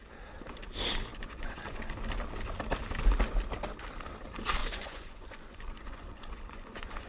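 Mountain bike riding down a dirt forest trail: a steady low rumble of wind on the microphone and tyres on the ground, heaviest about three seconds in, with three brief bursts of hiss at about one second, about five seconds and near the end.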